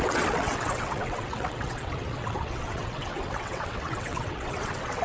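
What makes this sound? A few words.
stream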